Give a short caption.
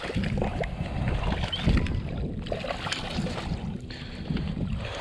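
A hooked bass splashing and thrashing at the surface beside a small boat as it is played in, an irregular run of splashes.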